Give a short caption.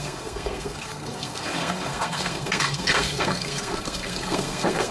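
Crockery and metal pans clattering and clinking in a commercial kitchen sink, with water running.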